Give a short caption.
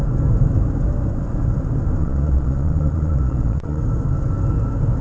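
Steady low rumble of a car on the move.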